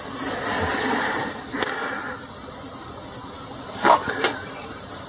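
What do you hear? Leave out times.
Allen key tightening the cap screws that hold the cross-slide nut on a Boxford lathe: a few light, scattered metallic clicks and taps.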